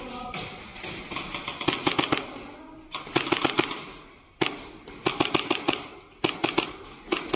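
Airsoft guns firing rapid full-auto bursts: about six short strings of fast clicking shots, starting about one and a half seconds in.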